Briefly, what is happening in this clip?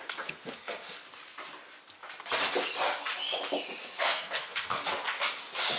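Pet dogs moving about close by, with a person's voice talking to them and scattered knocks and clatter.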